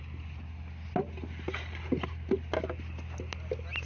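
Wet clay being handled for hand-moulded mud bricks: one loud thump a little over a second in, then a run of softer, irregular knocks and slaps.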